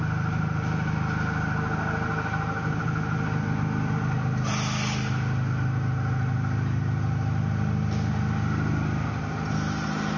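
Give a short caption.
YZ-4×3000 pulp egg tray forming machine running with its vacuum pump and air compressor: a loud steady machine hum.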